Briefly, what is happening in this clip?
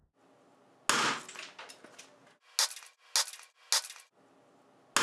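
An overheated filter capacitor from an old 8-track player bursting under pressure.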